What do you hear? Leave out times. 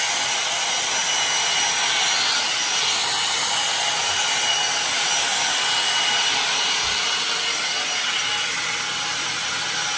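Hot-air blow dryer brush running steadily while being drawn through long hair: a loud, even rush of air with a faint high whine in it.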